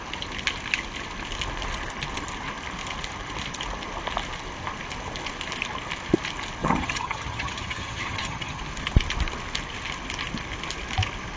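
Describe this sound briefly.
Underwater sound through a GoPro's waterproof housing: a steady muffled hiss with scattered clicks and knocks.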